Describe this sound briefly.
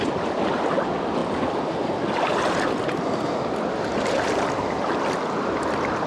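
Shallow river rushing over a stony bed, with wading splashes and occasional clacks of stones as a mountain bike is pushed through the water.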